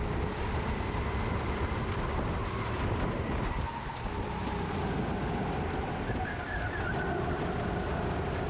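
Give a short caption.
Onboard sound of a Sodi RT8 rental kart's engine running hard. Its pitch rises as it speeds up and falls as it slows for corners.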